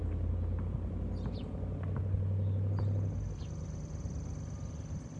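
A low steady engine hum, like a vehicle running close by, that drops away about three seconds in. Short bird chirps come and go throughout, and a high, even trill sets in about halfway through.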